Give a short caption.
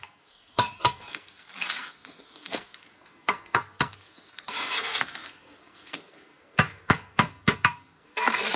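A bricklayer's steel trowel working mortar and concrete blocks: irregular sharp knocks and clinks, some ringing briefly, between short scrapes.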